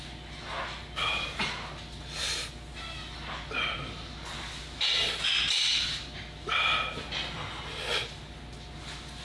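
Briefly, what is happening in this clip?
A man breathing hard under exertion.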